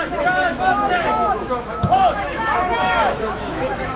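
Several voices shouting and calling out, overlapping, at a football match, with no clear words.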